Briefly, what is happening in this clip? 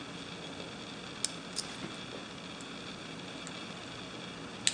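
Small sharp metallic clicks of a lock pick and tension wrench working the pins of a pin-tumbler padlock: about eight scattered clicks.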